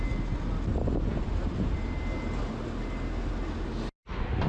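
Wind buffeting the microphone: a steady low rumble with hiss, broken by a brief cut to silence near the end.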